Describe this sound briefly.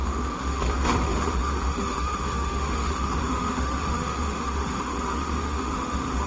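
Steady low rumble of road and wind noise picked up by a camera mounted on a moving car's front bumper, with a steady whine throughout.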